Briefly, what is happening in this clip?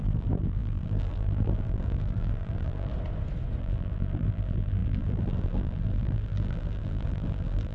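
Wind buffeting an action camera's microphone on a moving road bike, a steady low rumble mixed with tyre noise on asphalt.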